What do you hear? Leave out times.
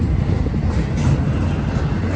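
A BNSF double-stack intermodal train's well cars rolling past slowly, their steel wheels rumbling steadily on the rails.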